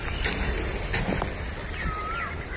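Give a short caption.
Rural evening ambience: birds calling with short, curving whistled notes over a steady high-pitched insect drone and a low rumble.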